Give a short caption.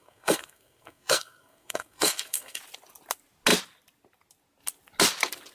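A light pack axe, a hatchet head on a 19.5-inch handle, chopping into a felled tree trunk.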